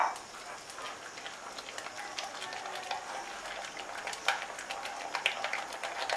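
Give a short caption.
Gram-flour batter being beaten by hand in a glass bowl, with water worked in a little at a time.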